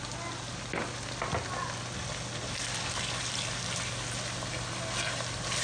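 Chopped onions, garlic and ginger sizzling in palm oil in an aluminium pan as a silicone spatula stirs them. Two sharp knocks of a utensil on the pan about a second in, and the sizzle swells louder in waves from about three seconds in.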